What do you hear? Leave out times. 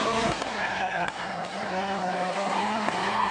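BMW 3 Series drift cars sliding through hairpins one after another, engines revving hard and repeatedly falling and climbing again as the drivers work the throttle, with tyres squealing and scrubbing through the slides.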